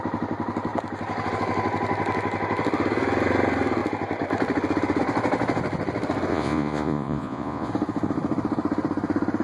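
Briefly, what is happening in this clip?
Off-road vehicle's small engine running steadily as it rides a dirt trail.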